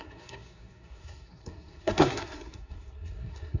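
A plastic sap barrel being handled in a plastic sled, with one loud hollow knock about two seconds in and a smaller knock near the end.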